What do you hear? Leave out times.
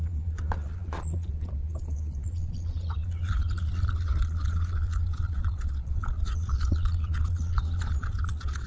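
Thin wooden stick stirring a muddy mix of soil, water and wood ash in a mug.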